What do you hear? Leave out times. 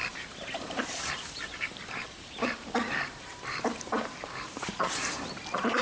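Ducks quacking, many short calls in quick irregular succession.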